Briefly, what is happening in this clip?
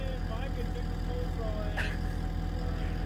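An engine idling steadily.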